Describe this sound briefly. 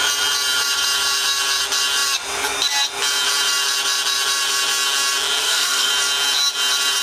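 Handheld rotary tool with a small grinding bit running at high speed, grinding metal and epoxy filler on engine parts; its whine wavers as it bites.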